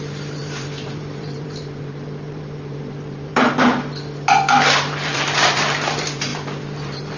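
Cookware handling over a steady low hum: about halfway through, two sharp knocks, then a wooden spatula scraping and clattering in an empty nonstick kadai as the pan is set back down on the gas stove top, with rustling near the end.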